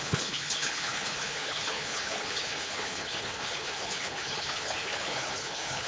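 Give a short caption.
Water pouring in a steady stream from an upturned glass orchid vase into a plastic bucket, as the Phalaenopsis's soaked bark and roots drain after watering.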